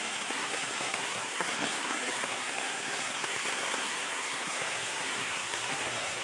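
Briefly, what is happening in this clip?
Steady heavy rain pouring onto bamboo leaves and the leaf-littered ground.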